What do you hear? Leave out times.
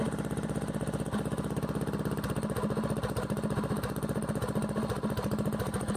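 Stage 3 Predator 212 single-cylinder engine on a Coleman CT100U minibike idling steadily with a loud, even, fast firing beat.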